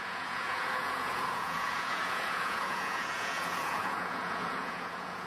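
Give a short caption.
Road traffic: cars and trucks driving past one after another, the noise swelling and fading with each pass.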